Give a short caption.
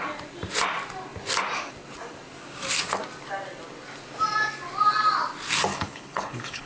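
Kitchen knife slicing through firm vegetables onto a wooden cutting board.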